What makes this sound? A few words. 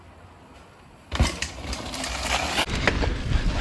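mountain bike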